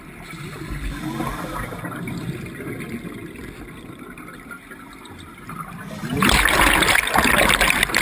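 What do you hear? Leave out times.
Scuba regulator exhaust underwater.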